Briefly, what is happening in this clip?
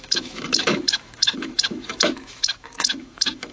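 Dog gnawing at the edge of a wooden deck board.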